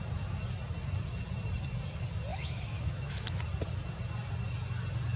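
Outdoor background: a steady low rumble, with one faint rising chirp about two seconds in and a few faint clicks just after it.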